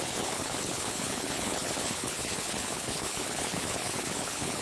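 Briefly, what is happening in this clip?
Heavy rain falling steadily on leaves, wet ground and roofs, an even hiss of downpour.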